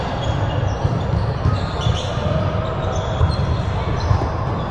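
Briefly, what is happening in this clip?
Indoor court game: a ball thumping and bouncing, with short high squeaks and players' voices in the background.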